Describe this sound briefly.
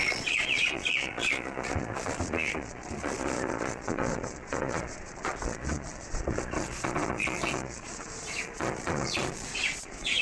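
Small birds chirping in trees.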